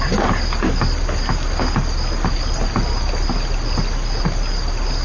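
Soft footsteps, about two or three a second, over a steady high chirr of night insects and a low hum.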